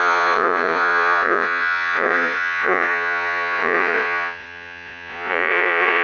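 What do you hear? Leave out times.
G-scale model train running on garden track.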